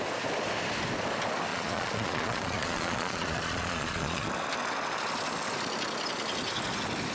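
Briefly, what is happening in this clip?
Heavy diesel earthmoving machinery running at a dirt fill site, over a steady noisy hiss.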